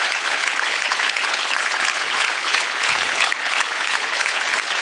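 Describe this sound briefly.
Concert audience applauding: a steady, dense patter of many hands clapping.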